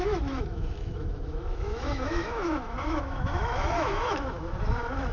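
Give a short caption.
Electric motor and gears of an RC scale Jeep Cherokee XJ crawler whining, the pitch wavering up and down as the throttle changes. The sound is broken by a few sudden cuts.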